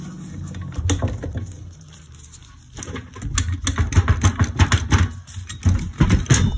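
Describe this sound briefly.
Bursts of metallic knocking and rattling as the YZ250F engine's parts are worked loose by hand.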